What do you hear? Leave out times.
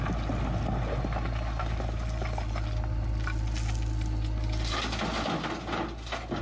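JCB 3DX backhoe loader's diesel engine running steadily, with stones clattering and thudding as its bucket scrapes the pile and dumps rock into a steel tractor trolley.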